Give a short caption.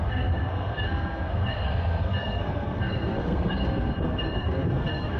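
Amtrak GE P42DC diesel locomotives approaching, their engine rumble growing steadily louder. A repeating ringing tone runs through it, typical of the locomotive bell.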